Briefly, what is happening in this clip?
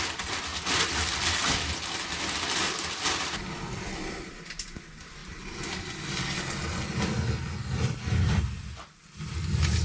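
Brown protective paper being gathered off a countertop and crumpled into a ball by hand.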